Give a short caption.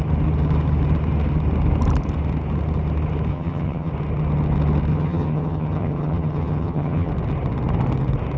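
Motorbike ride on a wet street: steady engine hum with road and wind noise.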